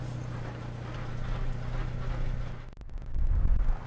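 Vehicle engine idling with a steady low hum. About two and a half seconds in it breaks off briefly, and an uneven low rumble follows.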